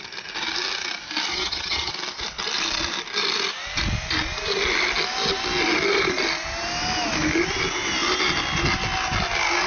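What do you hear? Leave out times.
Motorized equine dental float (power float) grinding against a horse's teeth. Its whine rises and falls in pitch as it bears on the teeth, filing down the sharp edges on the molars.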